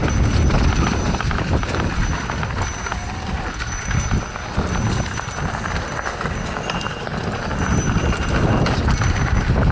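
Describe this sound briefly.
Mountain bike descending a dirt trail: tyres rolling over rocks and roots with a constant rapid clatter and rattle of the bike, over a heavy low rumble of wind on the microphone.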